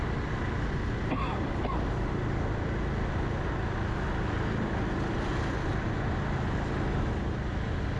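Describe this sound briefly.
Motorbike engine running steadily under way, with wind and road noise.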